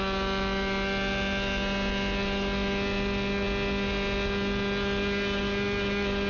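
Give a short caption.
A race car's engine heard from inside the cockpit, running hard on track.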